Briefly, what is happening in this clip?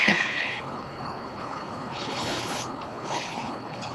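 Eating sounds at a table.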